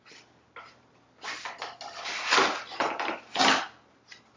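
Cardboard box scuffing and rustling in the hands as a bamboo laptop stand is slid out of it: a run of short rubs and scrapes, busiest in the middle.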